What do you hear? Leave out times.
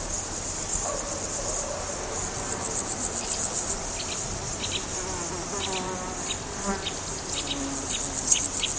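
Crickets and other meadow insects chirring in a dense, high-pitched chorus.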